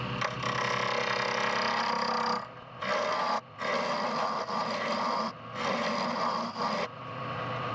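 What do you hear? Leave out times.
Small wood lathe running with a steel turning chisel scraping a spinning wooden spool blank down to size. The cutting comes in several stretches, broken by short pauses where the tool is lifted off and only the lathe's hum is left.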